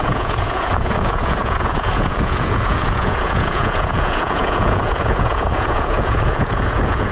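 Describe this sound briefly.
Steady wind rushing over the microphone while riding a scooter, with rumble from the ride underneath.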